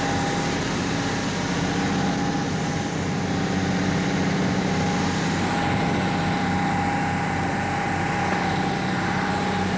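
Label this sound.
boat engine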